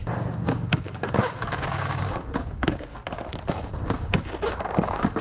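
Skateboard wheels rolling on concrete, with repeated sharp clacks and knocks of the board striking the ramp and coping, and a louder rushing scrape near the end.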